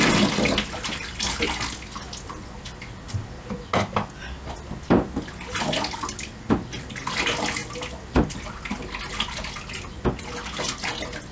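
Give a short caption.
Dishes being washed by hand in a stainless steel sink.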